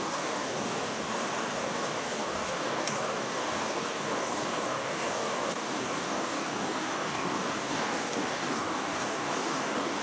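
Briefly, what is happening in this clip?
Steady rushing of river water, an even noise that does not change.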